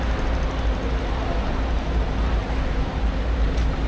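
Car driving along an expressway: a steady low rumble of road and engine noise, with a faint steady hum.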